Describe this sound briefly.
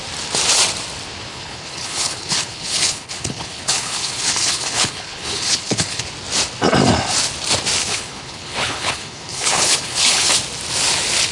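Footsteps through dry fallen leaves, an irregular run of rustling steps that grows fainter as the walker moves away.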